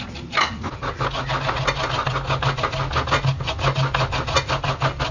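Fresh coconut flesh being grated by hand over a plate: fast, even rasping strokes, several a second, after a single sharp knock just under half a second in. A steady low hum runs underneath.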